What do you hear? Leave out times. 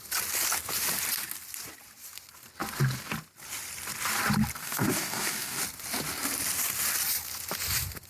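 Irregular crinkling and rustling handling noise with scattered clicks and a few dull thumps: the recording phone rubbing and knocking as it is carried.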